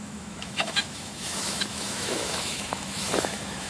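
Garrett AT Gold metal detector giving faint, erratic chatter with no target under the coil, and a short beep just before the end: the false signalling that the owner cannot stop by changing discrimination, frequency or sensitivity.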